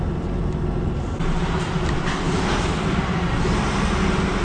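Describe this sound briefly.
Lorry's diesel engine running at low speed, heard from inside the cab as a steady low hum.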